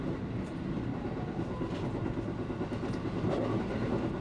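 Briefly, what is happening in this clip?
Electric commuter train running along the track, heard from inside the carriage: a steady low rumble with scattered clacks of the wheels over rail joints.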